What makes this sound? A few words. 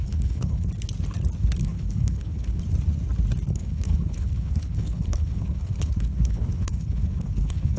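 wood fire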